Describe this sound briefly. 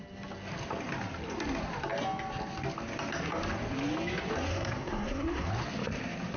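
Hand-cranked slip roller rolling a sheet of steel into a curve for a tank shell: metallic scraping and clinking from the rolls, with the thin sheet warbling up and down in pitch as it flexes.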